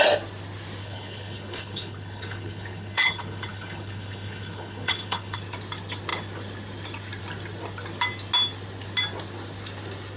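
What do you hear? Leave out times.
Wooden spatula stirring simmering nihari gravy in a stainless steel pot as a flour-and-water slurry is stirred in to thicken it, over a steady low hum.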